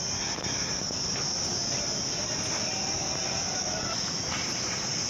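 Steady, high-pitched drone of insects, with one sharp click a little under half a second in.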